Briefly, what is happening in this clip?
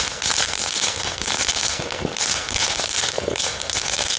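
Firework fountain spraying sparks, with a steady hiss and dense, continuous crackling.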